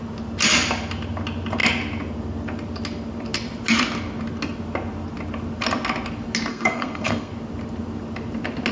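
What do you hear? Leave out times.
Metal gearbox parts clicking and knocking as the reverse gear and its pin are fitted into an aluminium transmission case.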